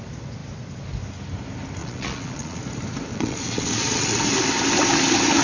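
Water for a red rice sauce starting to pour in a steady rushing stream about three seconds in, after faint sizzling of onions browning in the pot.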